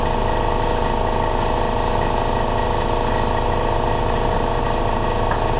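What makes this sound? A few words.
machine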